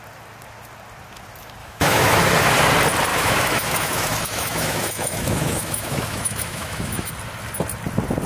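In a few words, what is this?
truck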